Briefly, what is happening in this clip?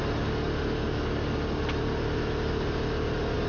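Polaris RZR 570 UTV's single-cylinder engine running at a steady speed while the machine drives along, a constant even drone.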